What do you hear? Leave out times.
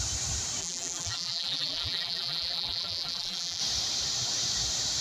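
Large tiered fountain splashing.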